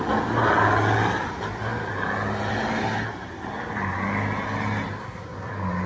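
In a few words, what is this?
truck engine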